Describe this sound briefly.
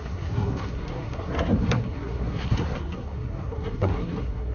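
Steady low rumble of wind on the microphone aboard a small boat at sea, with scattered light knocks through it.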